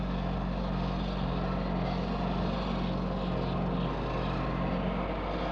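An engine running steadily: a constant mechanical drone with a low hum and a wash of noise over it.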